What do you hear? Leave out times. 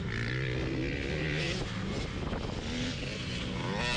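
Dirt bike engine being ridden hard, revving up and dropping back over and over as it shifts and brakes through the track.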